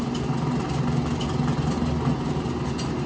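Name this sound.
engine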